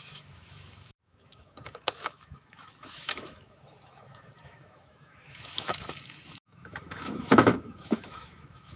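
Handling noises from a Honda Click scooter: scattered clicks and knocks as its seat is lifted over the under-seat storage and the bike is moved, the loudest knocks coming about three-quarters of the way through. The engine is not running.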